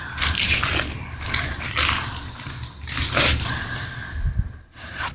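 Foil Pokémon booster-pack wrapper crinkling and being torn open by hand: a run of crackling rustles, loudest about three and a half seconds in, fading to small rustles near the end.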